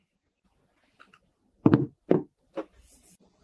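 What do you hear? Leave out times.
Soft handling sounds of cut mochi ice cream pieces on a cutting board.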